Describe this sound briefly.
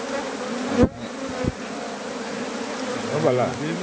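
A colony of honeybees buzzing steadily over the open combs of a top-bar hive, with a few sharp knocks along the way.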